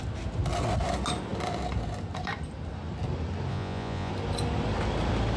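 Small metal engine parts and hand tools clinking and tapping against each other during a motorcycle engine teardown, a few separate sharp clicks, over a hiss that grows louder toward the end.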